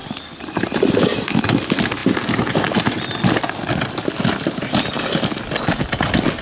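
Footsteps and a wheelbarrow's wheel crunching over a crushed-stone gravel road: a quick, irregular run of crunches and clacks that picks up about half a second in.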